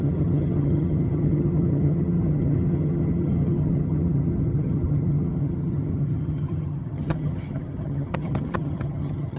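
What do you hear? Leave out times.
Steady road and engine rumble heard from inside a moving car.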